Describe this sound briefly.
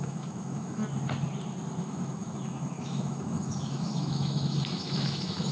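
An insect buzzing steadily and low near the microphone, over a high, steady trill of other insects, with two sharp clicks.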